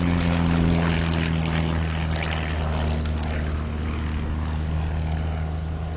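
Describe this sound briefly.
Van's RV-4 aerobatic light plane's piston engine and propeller droning overhead.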